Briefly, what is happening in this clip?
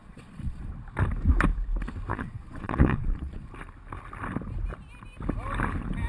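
Paddle strokes and river water splashing and knocking against a stand-up paddleboard, heard close on a camera mounted on the board, with irregular thumps and wind buffeting the microphone.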